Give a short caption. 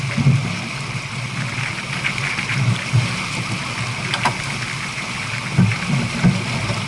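Steady rush and splash of water along the hull of a J/24 sailboat running downwind at about 14 km/h, with wind buffeting the microphone in irregular low thumps.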